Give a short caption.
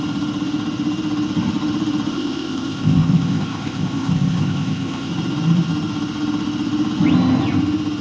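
Langmuir Systems MR-1 CNC mill cutting a metal part under flood coolant: the spindle and cutter run steadily with the spray of coolant.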